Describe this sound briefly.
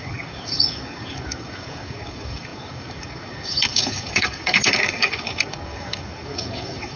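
Mostly quiet, with scattered short rustles and knocks of a caught fish being handled in a mesh net and plastic bags.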